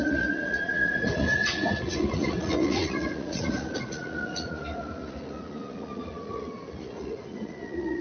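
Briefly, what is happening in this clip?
Electric traction motor of a Proterra Catalyst E2 bus (UQM 220 kW motor) whining as the bus pulls away.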